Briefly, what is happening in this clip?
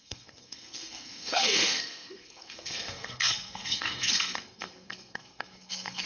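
Knife and fork clinking and scraping against a plate as food is cut, in short irregular bursts.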